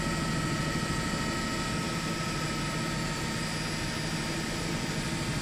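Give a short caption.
Helicopter engine and rotor noise heard from inside the cabin in flight: a loud, steady drone with constant whining tones over it.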